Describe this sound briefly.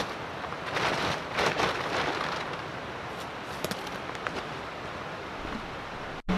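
A large plastic tarp crinkling and rustling as it is unfolded and hung up by hand.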